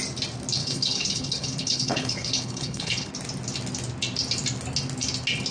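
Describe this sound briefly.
A small pool of cooking oil heating in an aluminium kadai over a gas flame, sizzling with irregular crackles, over a steady low hum.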